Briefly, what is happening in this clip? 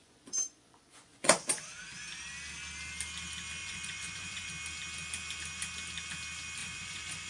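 Phoenix electric motor spinner driving its flyer while flax is spun.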